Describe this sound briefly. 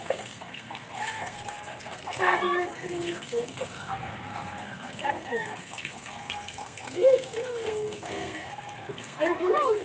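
People's voices talking on and off, fainter than close speech, with short pauses between phrases.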